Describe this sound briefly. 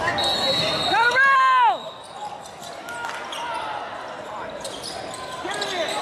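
Indoor basketball game sounds in a large gym.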